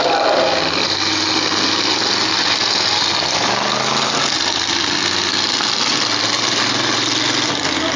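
Off-road truck engines running at a distance, a steady low drone.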